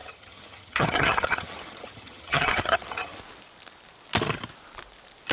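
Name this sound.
pickaxe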